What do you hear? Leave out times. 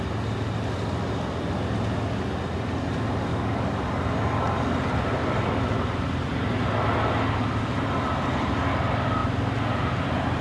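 A jet airliner passes low overhead.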